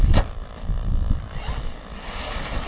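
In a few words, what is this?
wind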